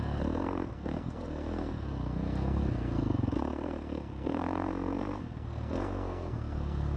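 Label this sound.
dirt bike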